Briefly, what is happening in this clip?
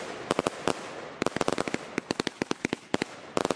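A firework cake (battery) firing shot after shot without pause: a dense, continuous run of sharp bangs from shells bursting overhead, with crackle in between.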